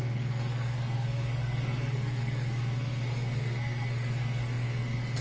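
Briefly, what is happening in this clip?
A steady low machine hum fills the workshop.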